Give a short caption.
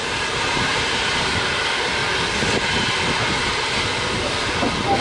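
Hunslet 0-6-0 saddle-tank steam locomotive running along the line: a steady hiss of steam over the rumble of wheels on the track.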